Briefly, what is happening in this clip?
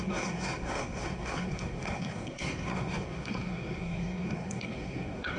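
Bread knife sawing back and forth through a soft, oat-topped rye-malt loaf: a quick series of faint rasping strokes.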